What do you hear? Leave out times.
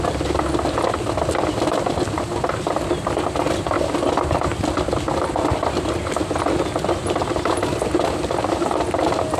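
Continuous rattling clatter of small wheels rolling over a paved path, a dense run of fast irregular clicks over a steady low hum.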